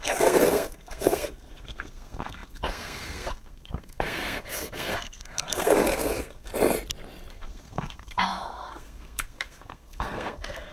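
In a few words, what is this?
noodle slurping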